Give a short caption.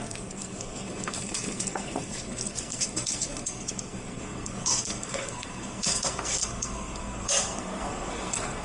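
Irregular clicks, clacks and light knocks of kitchen handling as cooked pork spare ribs are laid by hand into a disposable aluminium foil pan next to a slow cooker.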